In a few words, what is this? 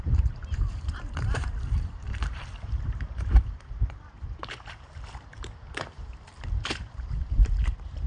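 wind and water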